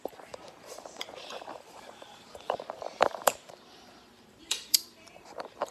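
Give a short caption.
Handling noise from a phone that is filming: fingers rubbing and knocking against it as it is gripped and moved about.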